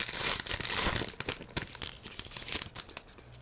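The wrapper of a trading-card pack crinkling as it is opened by hand: a loud run of crackles for the first second and a half, then lighter crackling that fades near the end.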